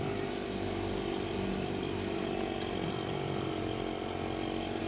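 Small outboard motor of a bumper boat running steadily, heard up close.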